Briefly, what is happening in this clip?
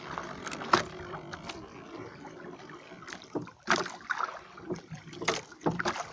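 Oars worked in a small wooden boat.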